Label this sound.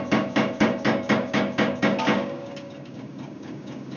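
power hammer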